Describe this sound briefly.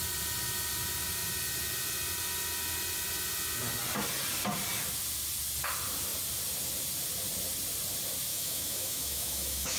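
Chevalier QP2033-L CNC vertical machining center running a program.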